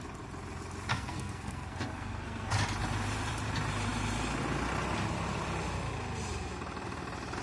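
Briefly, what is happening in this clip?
Tractor diesel engine working under load as its front-loader bucket pushes through soil, the engine note rising and falling with scattered knocks and scrapes.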